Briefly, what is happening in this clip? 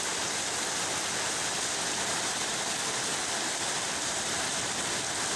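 Heavy rain pouring down steadily: a dense, even hiss of falling water that holds the same level throughout.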